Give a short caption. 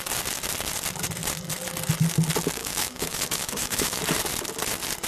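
Plastic crinkling and rustling in quick, irregular handfuls as hands rummage through a large clear bag of small plastic bags of diamond-painting drills.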